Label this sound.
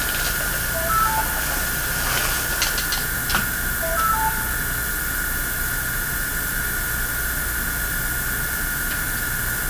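electronic hum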